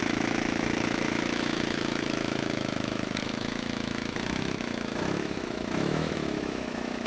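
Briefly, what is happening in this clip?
O.S. .95 glow engine of a model aircraft running at high revs, its pitch wavering briefly a couple of times.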